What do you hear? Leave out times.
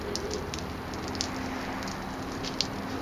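Meltwater dripping from a motorhome roof in light, irregular ticks and patters.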